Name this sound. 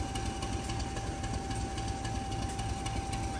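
diesel locomotive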